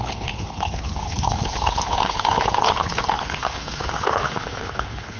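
Coca-Cola poured from a can into a glass over ice: a splashing pour with a crackling fizz. The pour tails off near the end, and the foam goes on fizzing.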